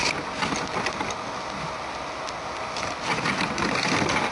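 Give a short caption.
A plastic lock pick case and a bag of tension wrenches being handled: several bursts of rustling and clicking.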